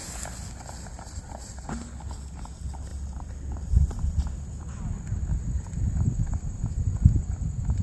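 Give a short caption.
Hoofbeats of a young thoroughbred gelding ridden at the canter over grass: dull, irregular thuds, louder at times as the horse passes nearer, over a low rumble of wind on the microphone.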